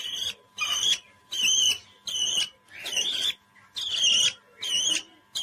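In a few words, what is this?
budgerigar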